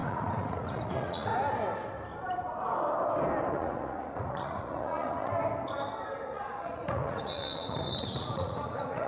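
Basketball game sounds in a large gym: a ball bouncing on the hardwood court and sneakers moving, under steady indistinct voices of players and spectators echoing in the hall. A brief high-pitched tone sounds about seven and a half seconds in.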